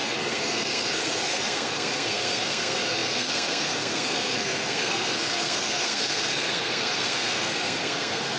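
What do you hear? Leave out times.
Jet aircraft engines running, a steady rushing roar with a faint continuous whine.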